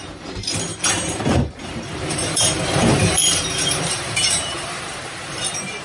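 Metal sports medals hanging on their ribbons clinking and jangling against each other as a cabinet slides past beneath them, a string of light clinks that fades away near the end.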